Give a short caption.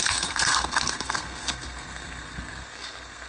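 Bowman baseball card pack wrapper crinkling as it is torn open and the cards are pulled out.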